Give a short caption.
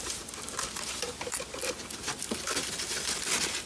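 Guinea pigs chewing parsley stems and shuffling on a disposable pad and against a cardboard box.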